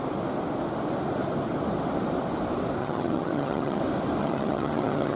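Big ocean surf breaking and washing in a steady, even rush of noise, with no single wave standing out.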